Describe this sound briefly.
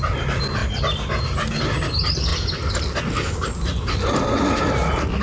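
Dogs panting steadily on a walk.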